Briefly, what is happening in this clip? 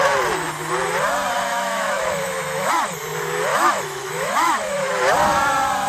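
FPV quadcopter's brushless motors and propellers whining, the pitch rising and falling over and over with the throttle.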